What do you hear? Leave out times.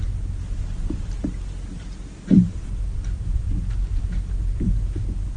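Wind rumbling on the microphone and water lapping against a plastic fishing kayak.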